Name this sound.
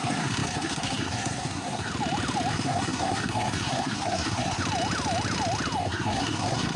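siren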